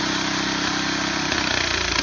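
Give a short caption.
Small gasoline engine of a homemade band sawmill running at a steady speed, driving the band blade through a palm stump.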